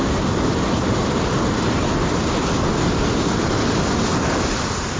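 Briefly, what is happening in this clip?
Rough ocean surf breaking and washing up the beach in a steady rush, with wind buffeting the microphone.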